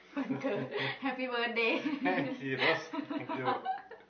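A woman and a man laughing and chuckling together, mixed with a little talk.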